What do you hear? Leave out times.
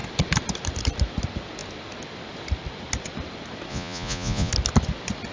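Typing on a computer keyboard: irregular runs of quick key clicks.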